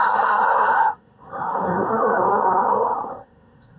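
A woman's breathing, heard plainly: two long, airy breaths. The first ends about a second in, and the second lasts about two seconds, during the effort of a controlled Pilates roll-back from sitting to lying.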